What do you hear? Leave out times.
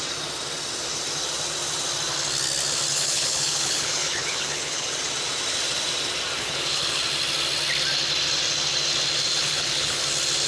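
Open-field ambience.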